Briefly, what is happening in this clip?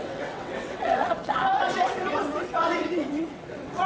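Speech: several people talking, the words too unclear for the recogniser to catch.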